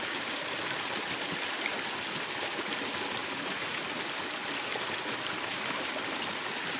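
Shallow rocky river stream running steadily, a constant rush of water over and between stones.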